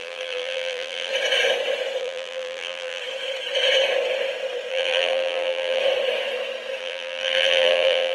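Battery-powered clear-plastic 1/3-scale Ford 289 V8 model engine running, its small electric motor whirring as the plastic crank, pistons and valve train turn with a steady scraping rattle that swells now and then and grows louder about seven and a half seconds in.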